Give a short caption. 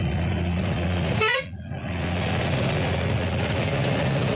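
Bus engine running steadily under load on a winding climb.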